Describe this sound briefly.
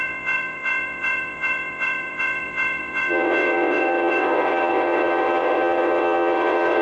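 Diesel locomotive air horn blowing long blasts as a train approaches.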